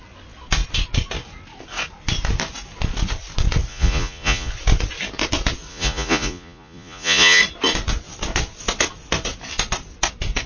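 Rubber-tipped mallet knocking an aluminium frame joint together: a run of irregular sharp knocks and clatter, with a short scraping rustle about seven seconds in.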